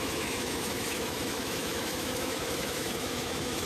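Steady hum of wild honeybees buzzing around their nest in a rock crevice.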